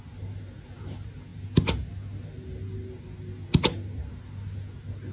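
Golden retriever puppy hiccuping: a sharp double click about every two seconds, twice, over a steady low hum.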